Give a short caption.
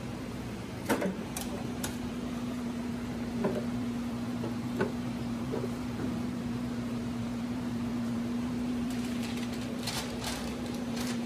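A live lobster being handled in a clear plastic tub on a steel counter: scattered sharp clicks and knocks of plastic and shell.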